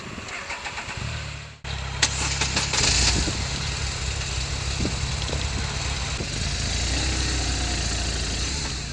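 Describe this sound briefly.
Motorcycle engine running as the bike pulls away and rides along.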